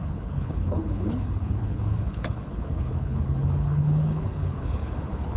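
Low steady rumble of a passing motor vehicle, with a low hum that swells past the middle and fades again, and one light click about halfway through.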